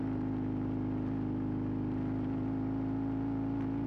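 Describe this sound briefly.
Yamaha XTZ 750 Super Ténéré's parallel-twin engine heard from aboard the bike, running at steady revs.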